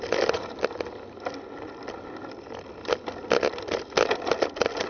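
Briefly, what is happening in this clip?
Mountain bike ridden fast over a dirt singletrack: a steady rush of riding noise that surges and eases, full of rapid rattles and knocks as the bike hits roots and rocks.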